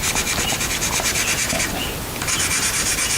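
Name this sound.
pencil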